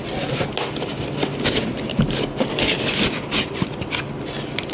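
Cardboard box being handled with gloved hands: flaps and inserts scraping and rustling, with irregular light knocks and taps.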